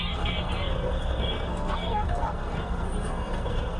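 Busy street traffic with a constant rumble and background voices; a vehicle horn beeps several times in quick succession in the first couple of seconds.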